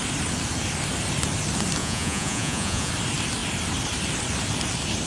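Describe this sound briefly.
Brush-pile bonfire burning with a steady rushing noise and a few faint crackling pops.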